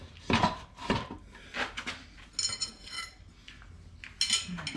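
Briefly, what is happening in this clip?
Metal tyre levers and rim protectors clinking and knocking against each other and the motorcycle wheel rim as they are set in place to lever a tyre on by hand.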